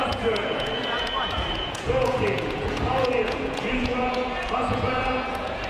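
Overlapping voices and an amplified announcer's voice filling a large sports hall, with scattered sharp thuds and slaps throughout.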